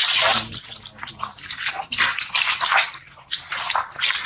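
Dry fallen leaves crackling and rustling under macaques' feet as they walk over leaf litter, in irregular bursts: a longer one at the start, then shorter crackles.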